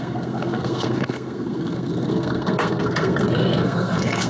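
Ford F-250 pickup's engine running steadily at a low, even pitch, with a few sharp knocks over it.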